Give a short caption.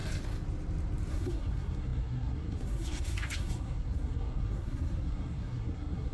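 Hands handling a cardboard shipping box and the plastic bubble wrap inside it.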